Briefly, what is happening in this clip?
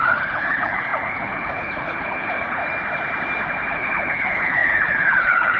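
Fire engine sirens sounding. One siren wails slowly.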